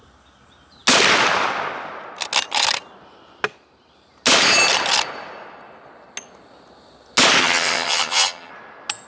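Three rifle shots from a .357 Magnum carbine, about three seconds apart, each trailing off slowly. After the second and third shots comes a clear metallic ring, as from struck steel plate targets. Short sharp clicks fall between the shots.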